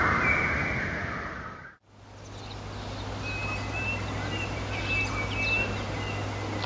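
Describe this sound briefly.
Forest ambience: small birds chirping and trilling at intervals over a steady hiss and a low steady hum.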